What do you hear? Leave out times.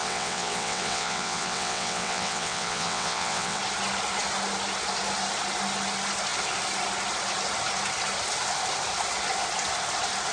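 Water spilling over the pool edge into the slotted overflow gutter, a steady trickling rush, with the filter freshly cleaned.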